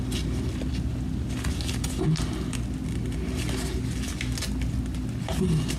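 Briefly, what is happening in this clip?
Mostly quiet.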